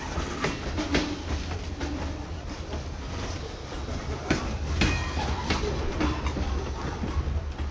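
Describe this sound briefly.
CSX freight train of covered hopper cars rolling past close by: a steady rumble with irregular clanks and clicks from the wheels on the rails.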